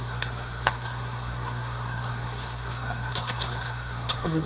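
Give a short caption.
A person chewing a mouthful of Cajun boudin, a soft pork-and-rice sausage, with a few faint mouth clicks, over a steady low hum.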